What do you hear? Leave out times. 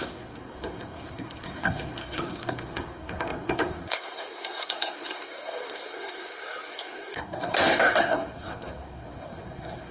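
Hands handling a laser tube's silicone water hoses and wire connectors: scattered small clicks, taps and rubbing, with a few louder knocks of hard plastic and metal parts.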